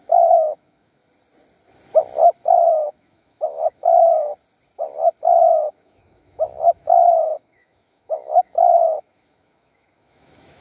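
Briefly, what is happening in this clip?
Spotted dove cooing.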